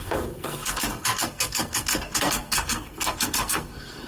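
Rapid, irregular series of small metallic clicks and rattles, about four or five a second at their busiest, as hands work the stripped steering column and ignition switch; the starter does not crank.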